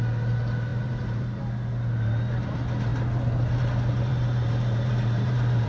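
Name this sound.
bulldozer engine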